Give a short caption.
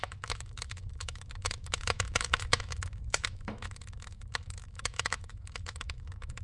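Wood fire burning in a braai stand, crackling with many sharp, irregular pops over a steady low rumble.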